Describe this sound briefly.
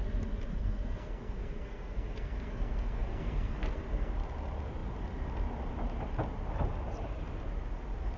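Urban road traffic heard from a bicycle-mounted camera: a steady low rumble of engines from the bus and cars close by.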